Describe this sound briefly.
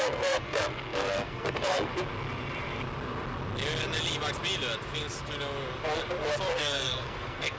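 Inside a Saab 9-5 Aero driven hard on a motorway.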